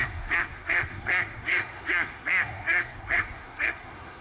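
A duck quacking in a steady series, about ten quacks at a little over two a second, stopping about three and a half seconds in.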